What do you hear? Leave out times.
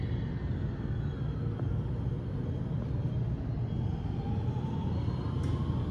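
Steady low rumble of trains, with a JR West 223 series electric multiple unit setting off.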